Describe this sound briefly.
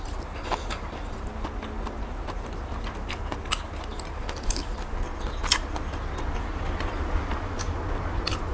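A person chewing food close to a lapel microphone, eating sticky rice and naem by hand. Wet mouth clicks and smacks come irregularly throughout.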